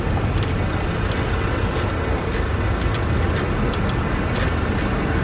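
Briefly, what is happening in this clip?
City street ambience.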